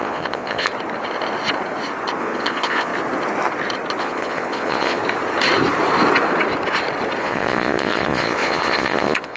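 Footsteps crunching on sand and pebbles over a steady rush of wind and small lake waves washing on the shore. Two sharp knocks near the end.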